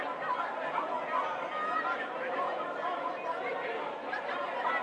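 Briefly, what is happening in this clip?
A congregation praying aloud all at once: many overlapping voices in a steady babble, with no single voice standing out.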